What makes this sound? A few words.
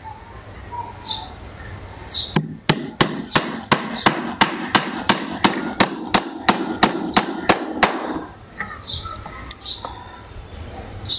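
hammer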